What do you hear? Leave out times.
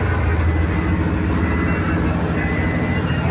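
Fishing boat's engine running steadily under way, a low even drone with a fast regular pulse.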